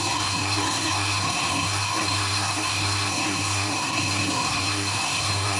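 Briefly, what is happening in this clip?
Brake disc lathe running steadily, turning a brake disc as its cutting tools skim the disc faces: an even motor hum with a thin, high whine over it.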